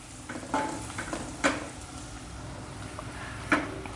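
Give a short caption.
Onions, garlic, green chillies and freshly added chickpea flour sizzling in hot oil in a stainless steel kadai, stirred with a wooden spatula. The spatula scrapes and knocks against the pan several times.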